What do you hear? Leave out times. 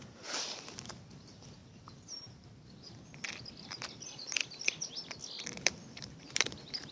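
Small birds chirping in the background.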